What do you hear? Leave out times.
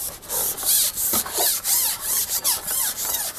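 Carbon fishing pole being shipped out hand over hand.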